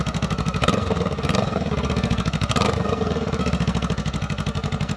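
Honda Rebel 500's 471cc parallel-twin engine running at a standstill, heard through its exhaust as an even, rapid pulse, with short swells about one and three seconds in.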